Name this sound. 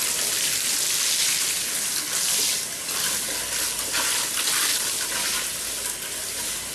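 watering can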